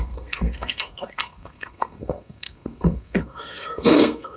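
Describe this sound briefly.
A person chewing a mouthful of spicy gopchang (intestine) hotpot close to the microphone: a run of wet, crackly mouth clicks.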